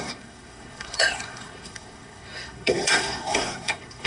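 A metal skimmer clinking against a steel soup pot and a plate as boiled whole mushrooms are lifted out of the broth: a few sharp clinks, some ringing briefly, the loudest about three seconds in.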